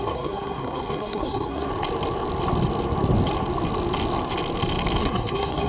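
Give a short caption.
Mountain bike rolling along a paved trail: a steady, uneven rumble of wind buffeting a handlebar-mounted microphone mixed with tyre and road noise.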